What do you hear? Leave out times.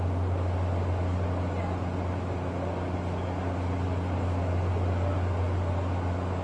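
Airliner cabin noise during the climb after take-off: a steady engine drone with a strong low hum and a broad rush of air, a couple of fainter higher hums shifting slightly in pitch.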